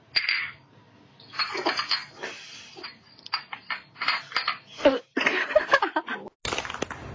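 Kitten eating kibble and egg from a small ceramic dish on a marble floor: irregular clicks of kibble and dish on stone, crunching and wet lapping, with a few short squeaks. It cuts off suddenly near the end into a steady rushing noise.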